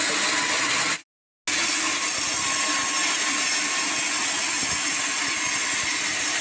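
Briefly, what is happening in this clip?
Band sawmill running, its blade cutting lengthwise through a hard acacia log with a steady mechanical noise.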